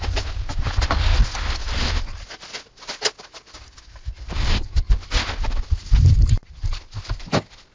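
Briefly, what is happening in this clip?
Knocks, scrapes and heavy thumps as a cardboard-wrapped tabletop is handled and slid into a pickup truck's bed.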